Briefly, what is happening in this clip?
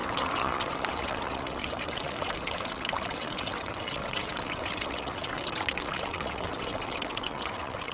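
A thin stream of water falls from the spout of a temple hand-washing basin (chōzuya) and splashes steadily into the water below.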